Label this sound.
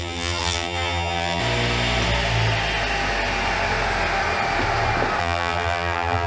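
table saw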